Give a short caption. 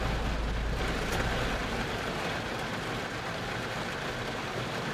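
Steady rain pouring down.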